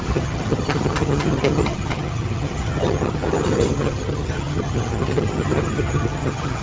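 Handheld butane canister torch burning steadily as it flames the cheese on baked potatoes, over a constant low background rumble, with a few light clicks a little after half a second in.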